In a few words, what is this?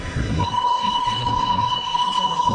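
steam whistle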